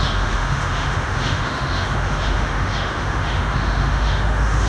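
Small birds chirping: a continuing run of short, high chirps, about two or three a second, over a steady background hiss.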